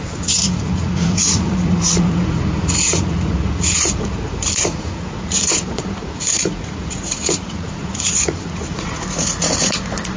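An orange wooden pencil being twisted in a small handheld pencil sharpener, the blade shaving the wood in short scraping strokes about once a second.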